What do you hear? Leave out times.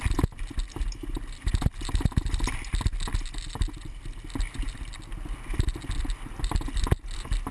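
Mountain bike rattling and knocking over a rough dirt trail at speed, with wind rumbling on the microphone.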